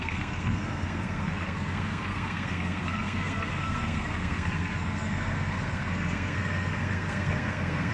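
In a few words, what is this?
tractor engine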